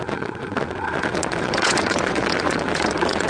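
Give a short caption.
Steady rushing ride noise from a bicycle on city streets: tyres on the road surface and air moving past the camera microphone. A handful of short, sharp rattles and knocks are scattered through it.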